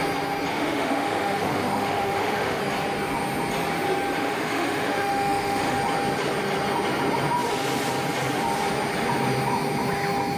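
CNC router spindle running steadily with a whine while its bit engraves a fibreboard sheet, over a hiss of cutting.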